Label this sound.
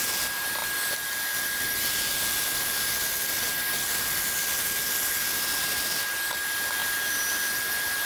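band saw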